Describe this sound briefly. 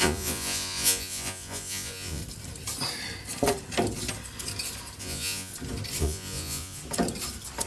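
Scattered clinks and knocks of hands handling metal pipe, a ball valve and plastic filter-housing parts.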